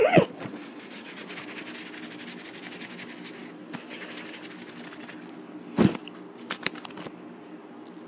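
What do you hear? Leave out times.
Close-miked eating sounds: wet mouth clicks and chewing.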